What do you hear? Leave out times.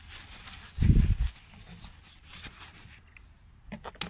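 Paper tissue rustling and rubbing inside a 3D-printed plastic gearbox housing as it is wiped clean.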